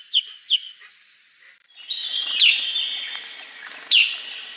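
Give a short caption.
Black-headed bulbul calls from several recordings joined together.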